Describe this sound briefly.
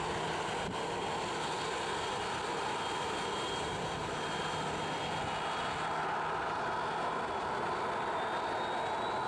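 Boeing 737-700's CFM56-7 turbofan engines running at taxi power: a steady jet whine and rumble.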